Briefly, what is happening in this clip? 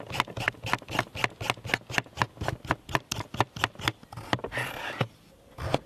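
Potato being peeled with a handheld vegetable peeler.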